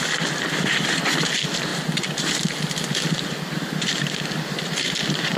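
Footsteps crunching through leaf litter and twigs, with leaves and branches brushing past, in an irregular patter of small crackles and rustles.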